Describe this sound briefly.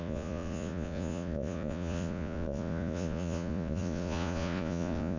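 Marker pen writing on a whiteboard: faint rubbing strokes with a few light ticks of the tip against the board, over a steady low hum.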